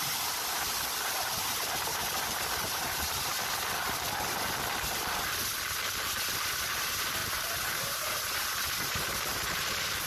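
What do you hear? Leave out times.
Water rushing steadily over the surface of a bowl water slide: a continuous hiss.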